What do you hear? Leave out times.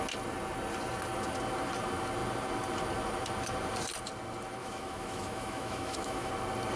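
Scattered small clicks and taps of a precision screwdriver and small screws against a plastic mouse case as it is screwed together, over a steady hum with a whine.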